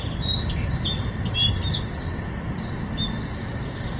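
Bald eagle calling: faint, high, thin chittering trills and a string of short falling piping notes, over low wind and water noise.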